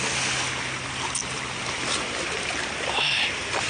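Shallow seawater washing and lapping around beach boulders, a steady rushing sound, with a short louder sound about three seconds in.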